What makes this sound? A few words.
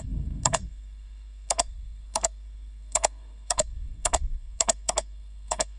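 computer mouse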